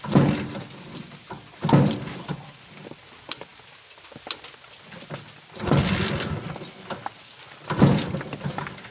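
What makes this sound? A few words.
motorcycle engine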